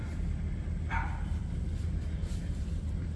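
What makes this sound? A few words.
rooster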